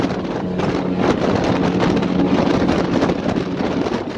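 Wind buffeting the microphone in an uneven, gusty rush, with a steady low hum underneath.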